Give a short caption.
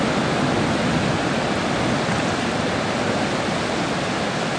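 Steady wash of sea surf breaking on a beach, swelling slightly now and then.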